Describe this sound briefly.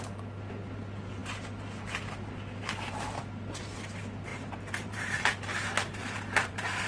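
Scissors snipping through crepe paper, with the paper crinkling and rustling as it is folded and handled.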